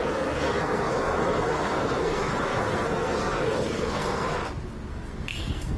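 Handheld gas torch burning with a steady rushing hiss as it heats the plastic bumper cover to soften it. The hiss stops suddenly about four and a half seconds in, followed by a few light clicks and a brief high squeak.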